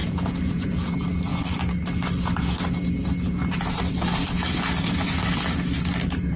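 Paper bills rustling and a clear plastic binder pocket crinkling as a bill is handled and slid into it, in soft, irregular rustles and small clicks over a low steady hum.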